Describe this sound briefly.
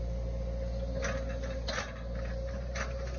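Hitachi Zaxis 110 excavator's diesel engine running steadily with a steady whine over it, heard from the cab, with scattered short clicks and knocks as the arm and bucket work the grassy bank.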